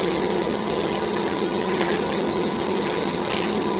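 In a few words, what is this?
aquarium filter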